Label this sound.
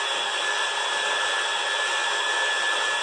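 spiralizer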